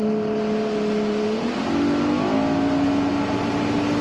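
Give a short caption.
Boat's Yamaha outboard motor throttling up from low speed.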